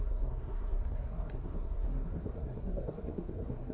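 Police helicopter overhead, its rotor making a steady, low chop that slowly fades as it flies off.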